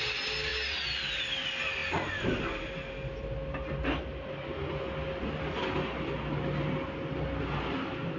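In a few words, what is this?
angle grinder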